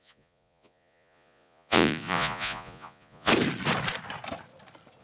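Two shots about a second and a half apart from a Big Horn Armory Model 90A lever-action rifle in .454 Casull with an 18-inch barrel. Each shot is a sharp crack followed by a long fading echo.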